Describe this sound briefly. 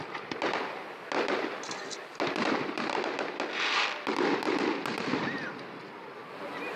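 Aerial firework shells bursting in a quick series of sharp bangs, each trailing off in echo.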